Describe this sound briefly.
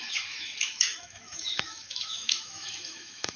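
Eating by hand: wet chewing and lip-smacking close to the microphone.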